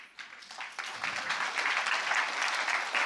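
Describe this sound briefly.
Audience applauding.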